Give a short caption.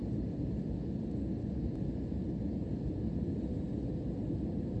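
Jet airliner cabin noise heard from a window seat: a steady low rumble of engines and rushing air with a faint steady hum running through it.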